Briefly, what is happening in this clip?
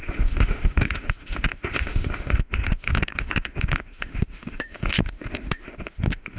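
Dry leaves, pine needles and brush crackling and scraping against a harness-mounted GoPro as a German Shepherd puppy moves through undergrowth, mixed with sharp knocks from the camera jostling on the harness.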